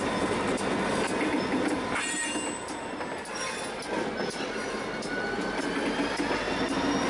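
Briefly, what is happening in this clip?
Freight train of covered hopper cars rolling by, its steel wheels squealing in steady high tones and clicking over rail joints. Diesel locomotives come past in the latter half.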